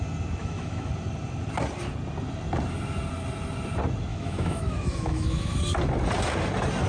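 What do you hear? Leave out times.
McNeilus rear-loader garbage truck's CNG engine running under hydraulic load while the packer blade cycles through the hopper, compacting wet trash.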